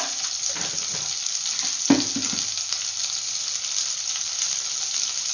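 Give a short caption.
Drumstick pieces, onion and garlic frying in oil in a pot, a steady sizzling hiss. A few short knocks and scrapes from stirring.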